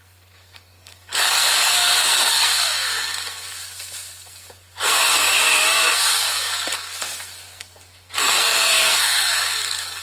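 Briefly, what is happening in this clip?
Greenworks 40V cordless electric pole saw running and cutting through queen palm fronds.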